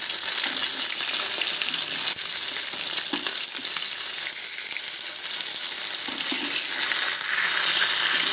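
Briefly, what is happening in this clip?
Fish steaks shallow-frying in hot oil in a pan, a steady sizzle throughout, with a few light scrapes of a metal spatula against the pan.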